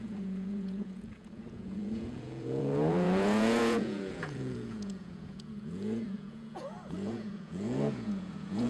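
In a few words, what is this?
SUV engine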